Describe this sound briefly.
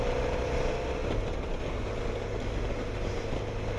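Motorcycle engine running steadily at road speed under heavy wind and road noise on the bike-mounted microphone.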